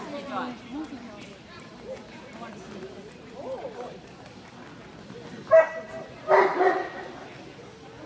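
A dog barking about three times, a single sharp bark near six seconds in followed quickly by two more.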